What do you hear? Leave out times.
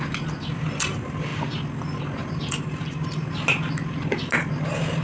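Close-up eating mouth sounds: chewing with wet lip smacks and tongue clicks, a handful of sharper clicks at irregular intervals, over a steady low hum.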